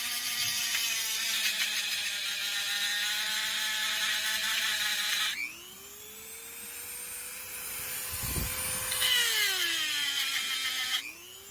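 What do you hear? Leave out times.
Dremel rotary tool grinding through a stuck steel bearing outer race in a motorcycle wheel hub, to cut the race in half and free it: a steady high whine over a harsh grinding hiss.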